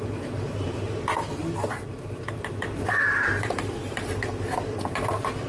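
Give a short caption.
Small clicks and taps of steel kitchen ware being handled while grated coconut is added by hand to a mixer-grinder jar, over a low steady hum.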